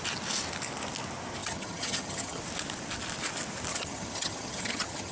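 An egg's shell being cracked gently and picked apart by hand: a scatter of small, sharp crackles and clicks at uneven intervals.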